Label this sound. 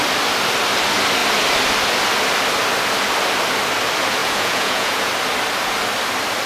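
rushing noise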